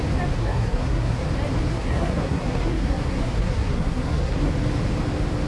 white noise wave sound from the back of the ferry